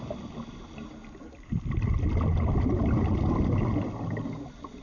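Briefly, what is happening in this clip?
Scuba diver breathing underwater through a regulator.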